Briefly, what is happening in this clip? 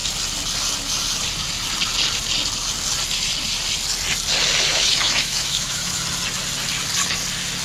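Garden hose spray nozzle jetting water onto a cast-aluminum anthill sculpture to wash the dirt off: a steady hiss and splatter of water.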